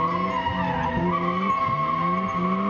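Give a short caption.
Car engine revving up and down again and again.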